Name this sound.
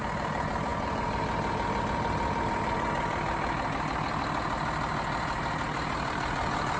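truck engine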